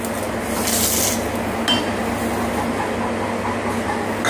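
Chopped onion, garlic, seeds and red chili tipped from a small bowl into a glass bowl: a soft sliding hiss about a second in, a single light tap about two seconds in, then a quick run of glass-and-dish clinks near the end.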